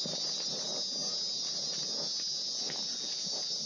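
Loud, steady high-pitched insect drone, cicada-like, with irregular soft footsteps on the forest trail beneath it.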